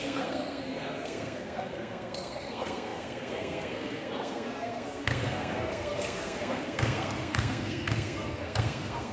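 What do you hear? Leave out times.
A basketball bouncing on a hardwood gym floor during play.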